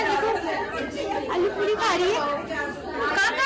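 Only speech: people chattering and talking over one another.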